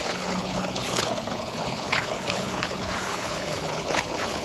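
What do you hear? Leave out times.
Lego Powered Up train motor whirring steadily as the plastic passenger train runs along plastic Lego track, with scattered sharp clicks from the wheels crossing the track joints.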